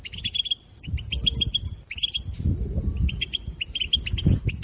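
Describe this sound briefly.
European goldfinch chattering: rapid runs of short, repeated twittering call notes, the excited 'bitbita' call used to stimulate caged goldfinches. A low rumble with several dull thumps runs underneath.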